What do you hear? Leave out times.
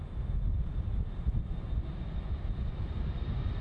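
Boeing 737-300's CFM56-3 turbofans at take-off power.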